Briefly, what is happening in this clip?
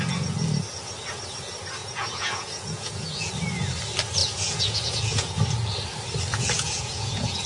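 Wild animal calls.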